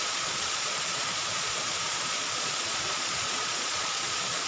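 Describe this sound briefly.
Waterfall pouring down rockwork into a pool: a steady, even rush of falling and splashing water.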